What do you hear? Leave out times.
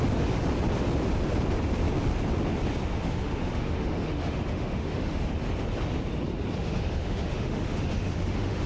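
Wind rushing over a helmet camera's microphone on a moving motorcycle.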